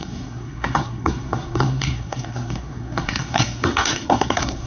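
Scattered light clicks and taps of plastic as a gloved hand handles a toy dental teeth model and toothbrush, over a low steady hum.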